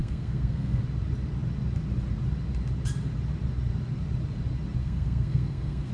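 Steady low background rumble, with two short hisses about three seconds apart.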